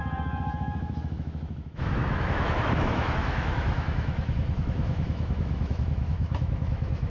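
Royal Enfield motorcycle engine running at road speed with a fast, steady low pulse, and wind rushing on the microphone. The sound jumps louder about two seconds in.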